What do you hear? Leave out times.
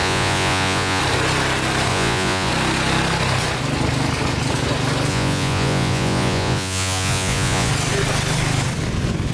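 A small river boat's engine running steadily, with rushing water and wind noise that changes in strength several times.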